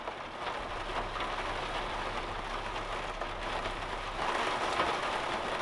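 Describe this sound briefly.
Heavy rain falling steadily on the roof of a camper van, heard from inside.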